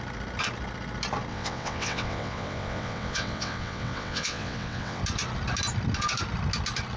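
Hand-cranked come-along ratchet winch being worked, its pawl clicking as it draws a boat in. The clicks come singly and irregularly at first, then in quicker runs in the second half.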